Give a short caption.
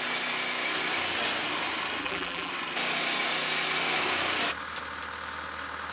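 A few wooden knocks and thumps as a log is handled.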